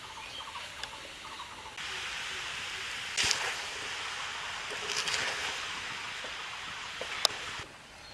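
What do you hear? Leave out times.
Chopped strawberries hissing and being stirred with a metal ladle in a hot aluminium karahi over a wood fire, in two stretches of loud hiss with scraping strokes.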